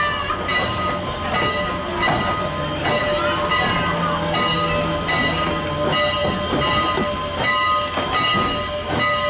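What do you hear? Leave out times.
A steam locomotive standing at the platform, hissing steam with several steady tones held throughout.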